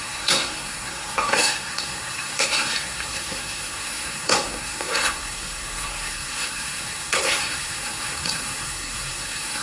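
Meat and sliced ginger frying in a wok with a steady sizzle, while a spatula stirs and turns it, scraping and knocking sharply against the wok several times, the loudest knock about four and a half seconds in.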